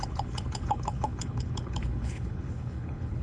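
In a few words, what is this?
chicken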